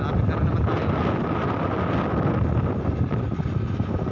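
Honda motorcycle riding at a steady speed, its engine running under heavy wind noise on the microphone.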